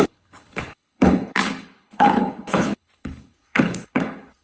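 A quick series of knocks, about two a second, as items such as a bag and a plastic spray bottle are set down on a wooden plank floor.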